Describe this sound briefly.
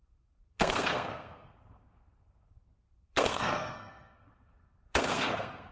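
Radical Firearms FR16 AR-15 rifle fired in slow, deliberate semi-automatic shots.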